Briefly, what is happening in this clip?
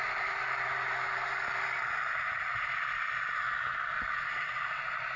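Underwater sound of a sea-urchin harvesting ROV over the seabed.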